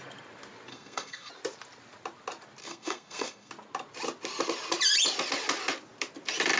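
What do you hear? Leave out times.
Cordless drill working into the wooden top of a nuc box: short drill runs and knocks of wood and tool handling.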